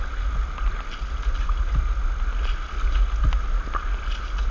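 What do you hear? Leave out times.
Steady rush of river rapids around an open canoe, with a low rumble and the occasional splash of paddle strokes in the water.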